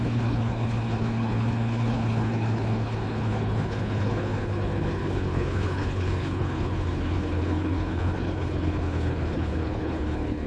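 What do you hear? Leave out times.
Honda TR200 Fat Cat's single-cylinder four-stroke engine running at a steady cruising speed as the motorcycle rides along a dirt road, its pitch drifting slightly up and down.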